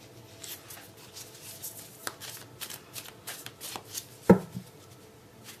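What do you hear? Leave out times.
A deck of tarot cards being shuffled by hand: a run of soft, quick card clicks.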